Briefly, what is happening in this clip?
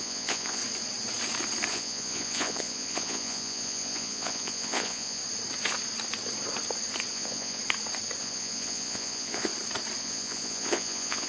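Steady high-pitched drone of forest insects, with faint scattered crackles as the papery wasp nest is pulled apart in gloved hands.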